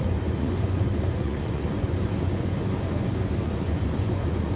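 Caterpillar C13 diesel engine of a NABI 40-foot transit bus running steadily, heard from the rear seats inside the bus.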